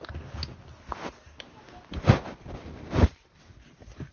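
Handling noise from a phone camera being moved around: rustling and rubbing against the microphone, a few small clicks, and two dull thumps a second apart about two seconds in.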